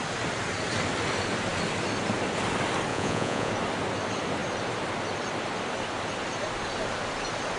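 Sea surf washing up a sandy beach: a steady hiss of small breaking waves that swells a little between about a half and three and a half seconds in.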